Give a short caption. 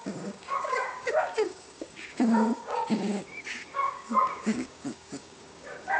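Rough collie puppy giving many short yips and whines as it plays with a plush toy.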